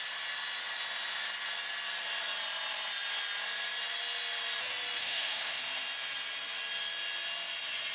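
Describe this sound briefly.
Cordless plunge-cut track saws, a Metabo KT 18 LTX 66 BL and a HiKOKI 36 V, running one after the other as they rip a strip off 45 mm framing timber along a guide rail. The motor whine and blade noise hold steady under load, shifting in pitch a few times.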